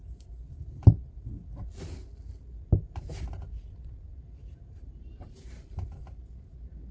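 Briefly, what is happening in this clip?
Handling noise from a Wuben L1 flashlight: two sharp knocks.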